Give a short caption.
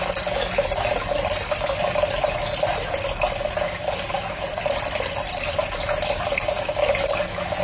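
Homemade tabletop waterfall fountain running.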